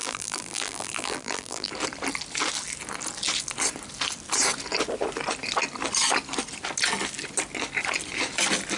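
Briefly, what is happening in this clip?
Close-miked eating: crisp crunching bites and chewing of batter-fried giant green chili peppers, with wetter chewing of chive kimchi.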